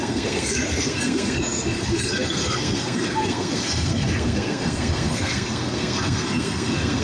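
Freight train tank cars rolling past at close range: a steady rumble and clatter of steel wheels on the rails, with faint high wheel squeals now and then.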